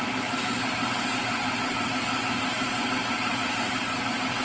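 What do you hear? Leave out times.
Paint spray gun hissing steadily as it sprays the colour coat onto a car bumper, over the steady running of an air compressor.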